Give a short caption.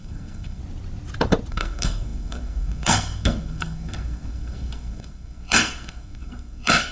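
LEGO bricks being pressed together and handled: irregular sharp plastic clicks and snaps.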